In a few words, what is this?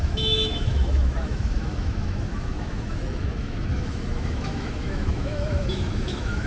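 street traffic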